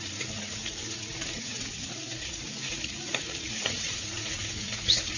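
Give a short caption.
Raw rabbit pieces searing in hot olive oil in a non-stick frying pan: a steady sizzle with scattered crackles as more pieces are laid in.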